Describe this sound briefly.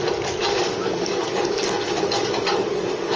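Dog and jaguar cub play-wrestling on carpet: irregular soft scuffling and light clicks from paws and bodies, over a steady hum.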